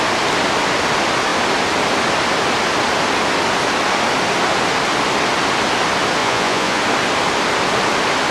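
Steady rushing of river water flowing below a bridge, fading out near the end.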